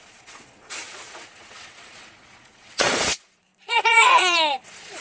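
A short hiss from an air compressor's blow gun about two and a half seconds in, followed by a young child laughing and squealing twice, with falling pitch.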